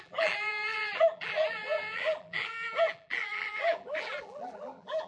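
A frightened dog crying: a run of high, wavering wails with short yelps in between, the distress of a dog afraid of being vaccinated.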